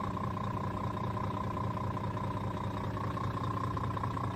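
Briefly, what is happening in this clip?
Scania R tractor unit's diesel engine idling steadily, with a constant whine over a low rumble.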